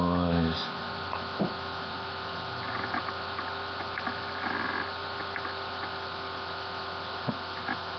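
Steady low electrical mains hum with a few faint scattered clicks, after one drawn-out spoken word at the very start.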